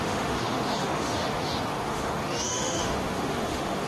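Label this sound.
goldfinch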